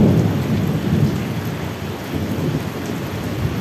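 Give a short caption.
Thunder over steady rain.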